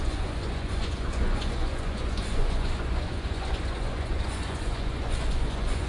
Xin 3rd Rd., Zhongzheng Dist., Keelung City - Rainy day
Old Quarter, Rainy day, Traffic sound, Binaural recordings, Sony PCM D100+ Soundman OKM II
Zhongzheng District, Keelung City, Taiwan